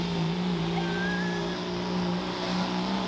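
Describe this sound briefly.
Dodge Ram's Cummins diesel engine at full throttle dragging a pulling sled, a steady drone that sags lower in pitch as the engine bogs under the sled's growing load.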